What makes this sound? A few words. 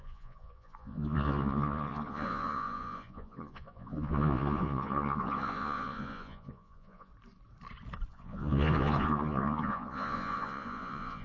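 underwater noise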